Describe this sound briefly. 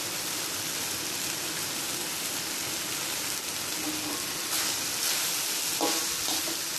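Fried rice sizzling in a hot wok while a metal spatula stirs and turns it: a steady frying hiss, with occasional scrapes and clinks of the spatula against the pan.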